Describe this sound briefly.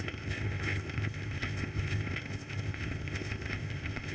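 Road bike ridden slowly up a rough dirt climb, heard through a camera mounted on the bike: a steady low rumble of tyres and frame vibration with rapid rattling clicks throughout.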